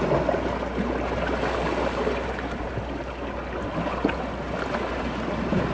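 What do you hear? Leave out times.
Small sea waves lapping and splashing against shoreline rocks, in uneven surges that rise and fall, with a steady low hum underneath.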